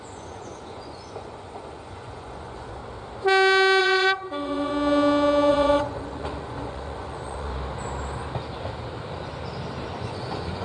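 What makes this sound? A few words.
diesel train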